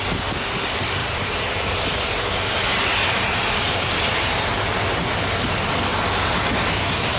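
Loud, steady engine rumble with a low hum, slowly growing louder.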